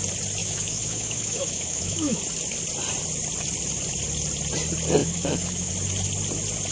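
Water trickling steadily in a small, shallow ditch, with a few faint brief sounds over the top.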